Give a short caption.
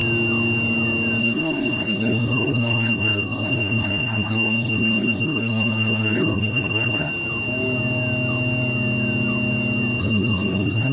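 Mobile crane's diesel engine running steadily during a lift.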